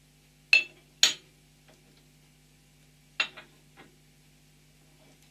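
Heavy steel parts clanking on a hydraulic press's steel bed: two sharp metal clanks about half a second in, then a few lighter knocks around three and a half seconds in, as the holed press block and a four-jaw chuck are set down.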